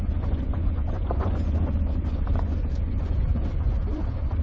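Honda Africa Twin 1100's parallel-twin engine running steadily as the motorcycle rides down a rocky gravel track, with wind buffeting the microphone and scattered clicks of stones under the tyres.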